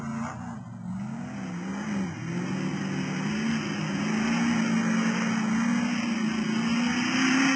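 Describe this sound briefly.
Competition safari Land Rover 4x4 engine running under hard throttle.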